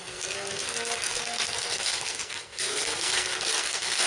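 Wrapping paper rustling and crinkling as a present is unwrapped by hand, with a loud burst of tearing or rustling near the end. Faint voices murmur in the background.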